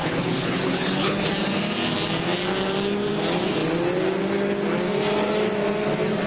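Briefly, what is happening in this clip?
A pack of winged stock-car racing cars running flat out, several engines revving up and down over one another as the cars pass and lift off for the turns.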